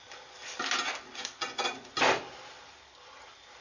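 Hard objects clattering and knocking as they are picked up and handled on a workbench, a run of small rattles ending in one sharp knock about two seconds in.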